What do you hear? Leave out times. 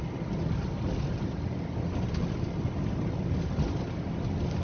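Steady low rumble of a car heard from inside its cabin while driving: engine and tyre noise on the road.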